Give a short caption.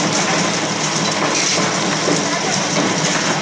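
Single-shaft shredder running under load, its toothed rotor chewing through scrap circuit board and cable with a steady grinding crunch. Sharp cracks stand out now and then as pieces break.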